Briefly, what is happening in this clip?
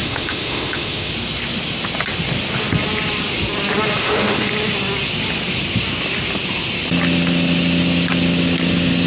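Steady high-pitched insect chorus with scattered sharp clicks.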